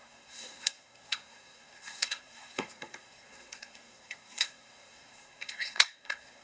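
Hard plastic car phone holder being handled and turned over: scattered clicks and taps of its plastic parts, with one sharper knock about five and a half seconds in.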